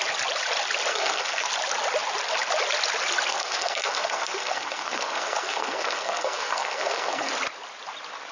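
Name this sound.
stream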